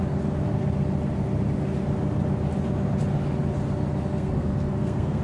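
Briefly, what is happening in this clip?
Scania N113CRB single-deck bus, its 11-litre straight-six engine and Voith automatic gearbox, heard from inside the saloon while driving along, with a steady drone and road noise.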